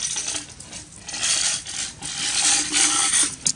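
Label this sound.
camera handling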